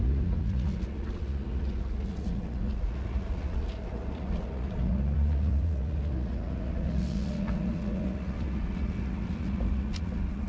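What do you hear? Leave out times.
A 2017 BMW M240i's 3.0-litre turbocharged straight-six running under load on track, its pitch shifting up and down.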